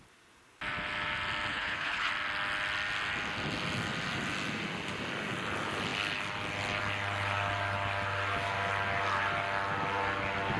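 Airboat's engine and air propeller running as it skims across snow-covered ice: a steady, loud drone that starts suddenly about half a second in and cuts off near the end.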